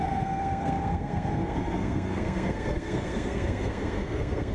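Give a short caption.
Go-kart engine running hard.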